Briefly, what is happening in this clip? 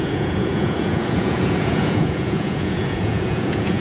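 Cabin noise of a Mercedes-Benz G500 with its twin-turbo V8, crawling over a sandy off-road course: a steady low rumble of engine and tyres, without knocks or rattles from the body.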